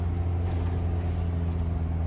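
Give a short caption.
Mitsubishi Colt L300 minibus engine heard from inside the cabin while under way.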